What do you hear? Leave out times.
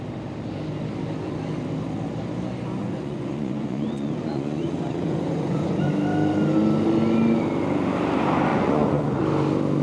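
Car engine running, heard from inside the car.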